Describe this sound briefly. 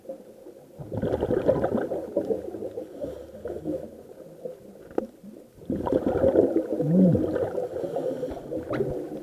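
Underwater scuba breathing through a regulator.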